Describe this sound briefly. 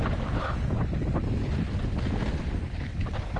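Wind buffeting the camera microphone with a steady low rumble, broken by scattered knocks and rattles, as a mountain bike descends a dirt trail.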